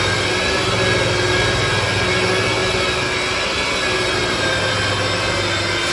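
Corded electric car polisher running steadily with a motor whine, its foam pad working cutting compound over painted bodywork.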